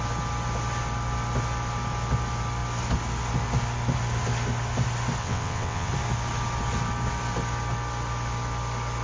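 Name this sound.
outboard motor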